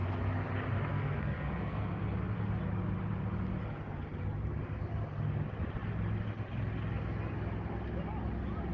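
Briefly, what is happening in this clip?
Several racing school bus engines running on the track, their pitch rising and falling as the buses accelerate and slow through the turns, under the steady chatter of a grandstand crowd.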